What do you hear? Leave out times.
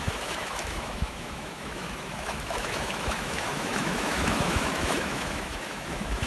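Small sea waves washing and splashing over a rocky shore.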